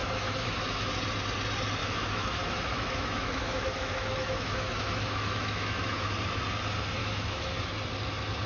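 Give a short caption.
Electric low-moisture (dry) carpet-cleaning machine running steadily as it is worked over low-pile carpet: a constant motor hum with a steady hiss over it.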